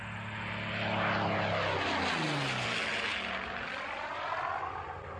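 A propeller airplane flying past: the engine grows louder, its pitch drops as it passes about one and a half to two and a half seconds in, then it carries on slightly quieter.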